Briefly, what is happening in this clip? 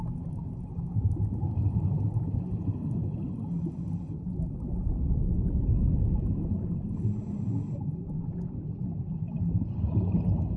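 Underwater scuba breathing through a regulator.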